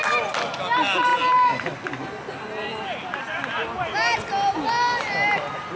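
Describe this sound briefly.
Children's high voices shouting and calling out over one another, with a few sharp knocks scattered through.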